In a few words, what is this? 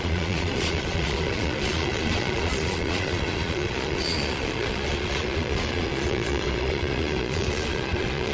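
freight train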